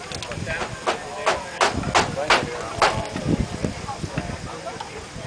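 A quick run of about eight sharp clicks or pops over two to three seconds, getting louder toward the middle, with faint voices in the background.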